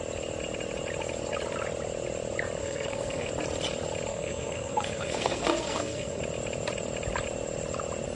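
Steady chorus of frogs in a flooded paddy wetland, with a thin high insect buzz above it and a few faint scattered ticks; a brief, slightly louder stir about five and a half seconds in.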